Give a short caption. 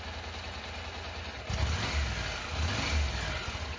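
Honda NC700X's 670 cc parallel-twin engine heard through its stock exhaust muffler. It idles steadily.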